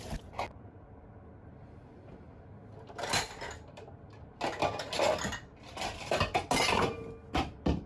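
Ceramic dishes clattering: bowls and mugs knocked together and set down as they are taken from a wire dish rack. It starts about three seconds in as a run of sharp clinks and clatters.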